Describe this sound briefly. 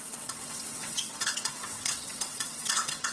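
Grated potato pressed between two tea strainers deep-frying in hot oil.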